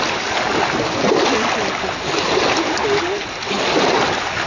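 Shallow lake water lapping and sloshing on a pebble shore as dogs wade through it.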